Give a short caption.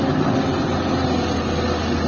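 Diesel engines of a Hyundai hydraulic excavator and a dump truck running steadily while soil is loaded into the truck. The drone is a low hum, with engine tones that swell and fade as the excavator works.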